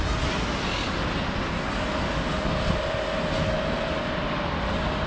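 Holy Stone Bolt Bee mini quadcopter flying, its motors and propellers giving a steady, slightly wavering whine. Wind rumbles on the microphone underneath.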